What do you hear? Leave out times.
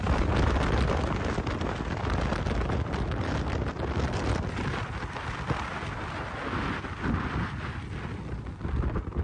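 Wind buffeting the microphone on a moving motorcycle: a loud, rough rush with a deep rumble that swells and dips in gusts.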